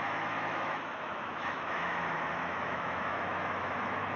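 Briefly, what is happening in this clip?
Diesel lorry engines pulling away close by.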